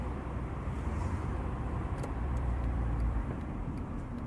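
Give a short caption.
Car engine and road noise heard from inside the car while it is driven. A steady low rumble eases off.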